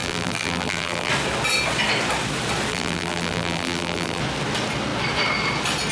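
Okonomiyaki sizzling on a hot steel teppan griddle over a steady low hum, with a few sharp scrapes and clinks of metal spatulas and a steel dome lid against the griddle.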